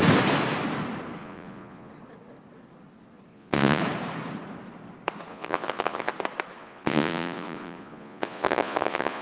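Aerial firework shells bursting: three loud booms about three and a half seconds apart, each trailing off in a long echoing rumble. After the second and third booms come bursts of rapid crackling pops.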